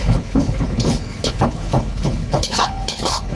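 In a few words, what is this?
ladle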